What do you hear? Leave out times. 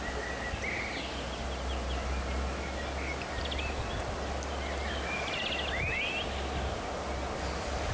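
Small songbirds chirping and trilling in short phrases, over a steady low rumble.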